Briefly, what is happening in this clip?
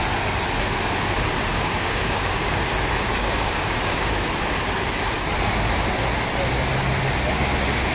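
Fountain jets splashing steadily into their basins, a continuous rush of falling water, with people's voices and low city traffic underneath.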